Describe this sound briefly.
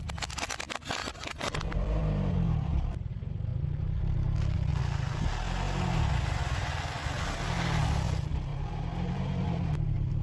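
Car engine running low as the tyre rolls over and crushes objects.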